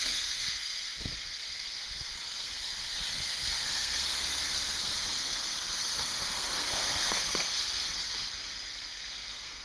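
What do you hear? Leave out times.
Cars driving past one after another on a wet, slushy street, the hiss of tyres on the wet road swelling and fading as each goes by.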